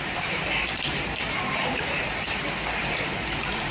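Scattered light clicks of chopsticks against ceramic rice bowls and plates as people eat, a few sharp taps a second at irregular intervals.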